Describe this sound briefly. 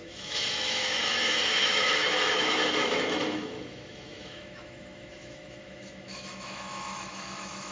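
Wood lathe running with a steady motor hum while a hand-held turning tool cuts the spinning wooden workpiece.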